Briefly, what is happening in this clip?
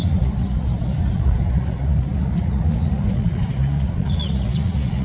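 A steady low rumble of road traffic.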